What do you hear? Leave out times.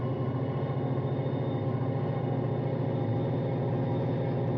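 Sound-equipped Dapol Class 68 model locomotive playing a Coastal DCC sound file of a Class 68 diesel engine through an EM2 speaker, a deep, bass-heavy engine sound.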